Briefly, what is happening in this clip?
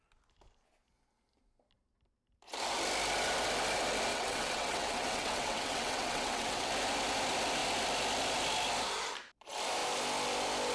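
Makita XGT 40V Gen 2 reciprocating saw (GRJ02) at top speed with orbital action off, sawing through a treated 4x4 post.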